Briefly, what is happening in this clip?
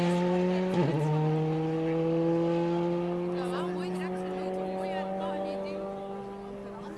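Rally car engine dropping in pitch as the car slows.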